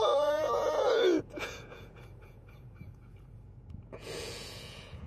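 A man crying aloud: a wavering wail that bends in pitch and falls away about a second in, then quiet sobbing and a long breathy gasp near the end.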